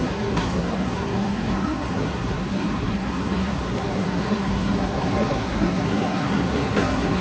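Bakery machinery running: a steady roar with a constant low hum, the kind made by a gas-fired rotating bread oven and its motor. It drops off abruptly shortly before the end.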